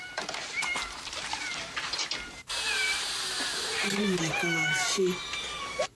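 Film soundtrack with cats meowing, faint in the first half. After a sudden cut, a voice and louder falling calls come in a little past the middle.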